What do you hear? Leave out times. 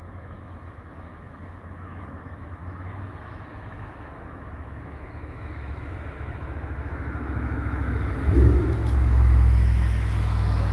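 First-generation Audi R8 sports car engine driving past.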